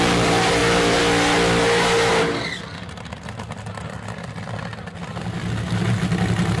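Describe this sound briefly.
Nitro-burning nostalgia funny car engines running very loud at full throttle, a dense crackling blare over a deep engine note.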